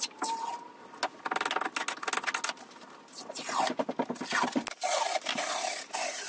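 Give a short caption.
Wallpaper scraper scraping at a wall and damp wallpaper tearing away, in irregular scratches and rips.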